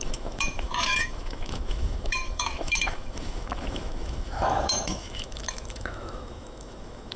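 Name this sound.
fork and bowl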